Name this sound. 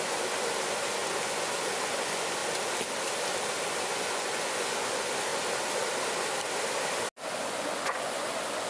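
water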